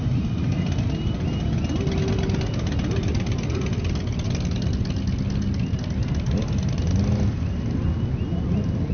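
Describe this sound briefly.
Several motorcycle engines idling and revving, rising and falling in pitch as bikes ride off, amid crowd chatter.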